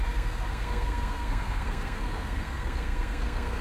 cologne, neue langgasse, teeladen, lüftung
lüftung eines teeladens an der strassenseite
soundmap nrw: social ambiences/ listen to the people - in & outdoor nearfield recordings